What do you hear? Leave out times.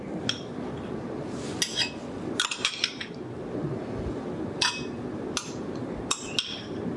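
A metal spoon clinking against a cut-glass bowl and stemmed wine glasses as mandarin orange segments are spooned in. There are about a dozen light, ringing clinks at irregular intervals.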